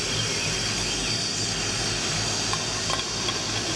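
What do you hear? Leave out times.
Canister gas backpacking stove burning under a pot of water: a steady roar with a low hum.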